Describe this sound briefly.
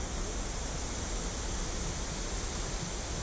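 Steady, loud rush of Upper Mesa Falls, a waterfall about 114 feet high on the Henrys Fork, with the whitewater river churning below it.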